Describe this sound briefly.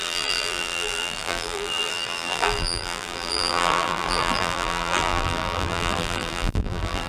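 Freight train of covered hopper cars rolling past.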